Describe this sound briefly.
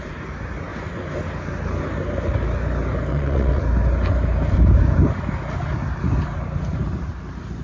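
Strong snowstorm wind buffeting the microphone.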